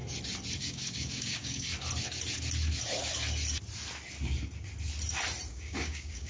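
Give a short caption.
Hands rubbing and scratching over a sheet of drawing paper on a clipboard, in many short strokes, with soft low thumps from the paper and board being handled.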